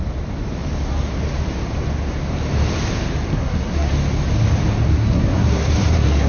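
River cruise boat under way: a steady low engine hum with water rushing along the hull and wind buffeting the microphone, the gusts growing louder in the second half.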